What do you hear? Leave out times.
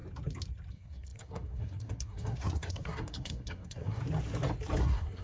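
Sailboat at sea: a low rumble of wind on the microphone and water moving along the hull.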